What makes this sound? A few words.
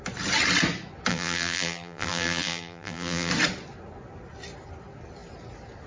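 metal scraper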